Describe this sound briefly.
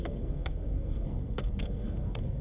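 Juggling clubs slapping into the jugglers' hands as two people pass them back and forth.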